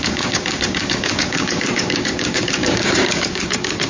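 Small single-cylinder PM Research model steam engine running slowly on low pressure, about 2 PSI. It keeps an even beat of about eight sharp exhaust clicks a second.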